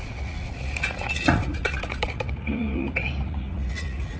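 A thin plastic nursery pot being handled and knocked as a succulent's root ball is slid out of it: a few scattered light clicks and knocks, bunched about one and a half seconds in.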